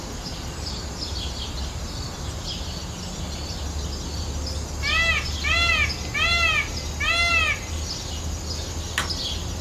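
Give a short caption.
Small birds chirping steadily over a low, constant rumble.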